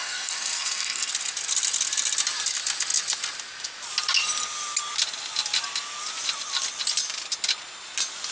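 Metal hand tools and axle parts clinking and rattling as they are handled during front-axle reassembly: scattered light clicks, busiest around three and a half to four and a half seconds in.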